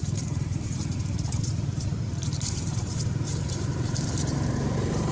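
Dry leaves crackling and rustling as macaques grab at a leafy vine. Under it runs a steady low drone that swells about five seconds in.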